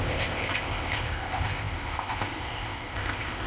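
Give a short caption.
London Underground Piccadilly line 1973 Stock train passing through the station without stopping, its wheels rumbling on the rails.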